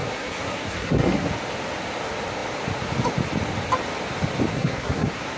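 Steady background hiss with soft rustling and low bumps of cloth and the handheld phone being moved, during a lull in an infant's crying.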